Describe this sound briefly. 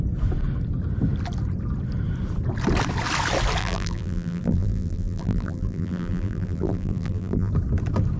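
Water sloshing against a fishing kayak's hull over a steady low rumble of wind and sea, with scattered clicks and knocks of gear on the kayak.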